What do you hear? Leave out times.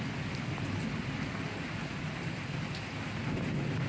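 Thunder rolling over steady rain.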